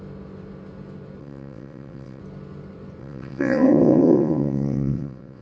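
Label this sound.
dog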